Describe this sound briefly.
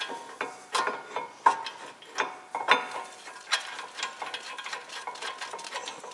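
Metal clinks and knocks of a 2012 Chevy Equinox's front brake caliper mounting bracket being set over the rotor and its bolts started.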